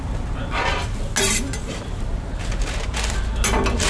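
Metal spatula clinking and scraping against a flat steel griddle at a street toast stall: a sharp clink about one and a half seconds in, short scrapes, and two more clinks near the end.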